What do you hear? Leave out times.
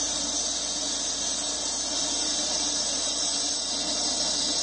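Walk-behind concrete floor saw with a diamond blade cutting expansion joints in a fresh concrete slab, its engine running steadily under load with a loud, high hissing whine from the blade in the wet cut.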